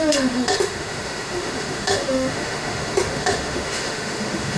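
Rainwater from a leaking roof dripping into metal pots set out to catch it: irregular sharp plinks, about seven in five seconds, each with a short ring.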